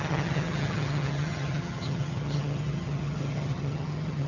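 Steady low rumble of background noise with a few faint high squeaks over it.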